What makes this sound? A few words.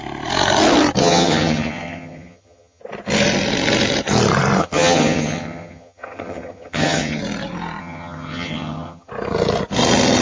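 lion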